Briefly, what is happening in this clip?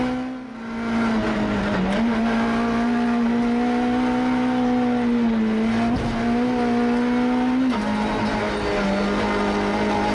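Citroën C2 R2 rally car's four-cylinder engine heard from inside the cabin under hard acceleration. Its pitch climbs through each gear and drops at every upshift.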